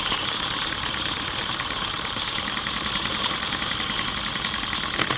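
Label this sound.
steam locomotive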